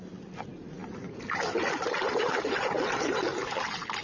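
Water splashing as a small toy bus is swished and rinsed by hand in water. The splashing starts about one and a half seconds in and is irregular.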